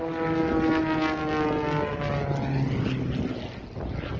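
Single-engine propeller aerobatic plane in flight: a loud engine-and-propeller drone that glides slowly lower in pitch over the first two seconds or so, then settles into a lower hum and dips in level near the end.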